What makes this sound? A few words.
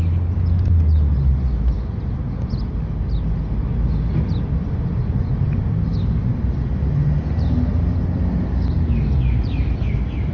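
engine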